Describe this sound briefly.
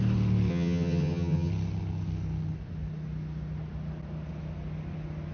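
Street traffic.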